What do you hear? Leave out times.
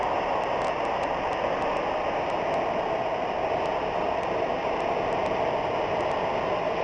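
Jet airliner engines running: a steady, loud noise with a whine that slowly drops in pitch while the deep rumble fades.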